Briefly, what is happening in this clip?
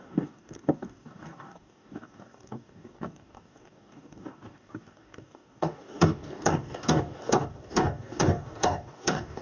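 Hammer nailing wooden boards.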